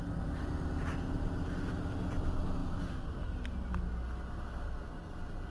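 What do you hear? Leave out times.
Heuliez GX 137 Euro 6 city bus running along its route: a steady low diesel drone with scattered rattles and clicks.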